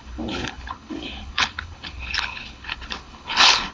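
A fabric pencil case being handled: rustling and scraping with a sharp click about one and a half seconds in.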